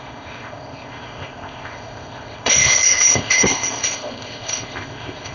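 A disc golf disc striking a chain basket about two and a half seconds in: a sudden metallic clash, then the chains clattering and ringing as they die away over about a second and a half.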